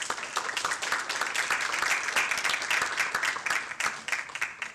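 Audience applauding: many hands clapping densely, rising quickly and dying away near the end.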